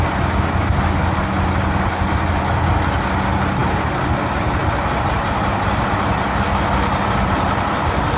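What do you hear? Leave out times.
Heavy truck engine idling steadily, with a few light knocks now and then.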